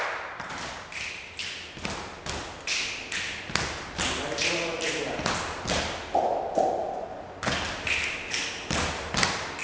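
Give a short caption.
A group of people doing body percussion: hand claps and chest slaps in a steady rhythm, with a few short vocal sounds mixed in and a couple of louder strikes.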